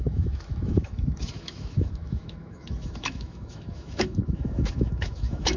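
Scattered small metal clicks and scrapes as a hook tool works a cotter pin out of a trailer hub's castle nut, over a low steady rumble.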